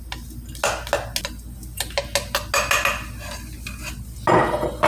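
A spoon clinking and scraping against a glass measuring cup: a scatter of sharp clicks and knocks, with the loudest two near the end.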